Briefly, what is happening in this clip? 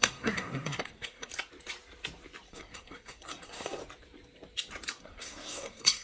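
Slurping and chewing as two people eat soup and strips of bamboo shoot and egg, in irregular bursts, with sharp clicks of spoons and chopsticks against glass bowls.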